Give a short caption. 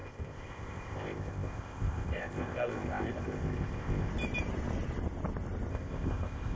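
Wind buffeting the microphone on a moving motorcycle, with the motorcycle's engine and tyre noise running steadily underneath.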